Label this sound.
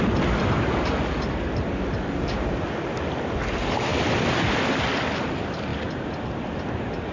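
surf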